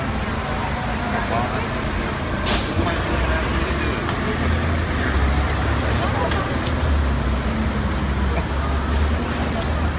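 Steady low engine rumble of street traffic with a crowd chattering over it, and a short hiss about two and a half seconds in.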